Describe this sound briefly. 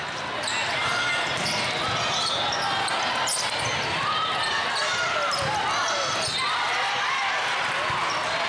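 Many overlapping voices of volleyball players and spectators calling and shouting over each other, with the smack of a volleyball being passed and hit now and then.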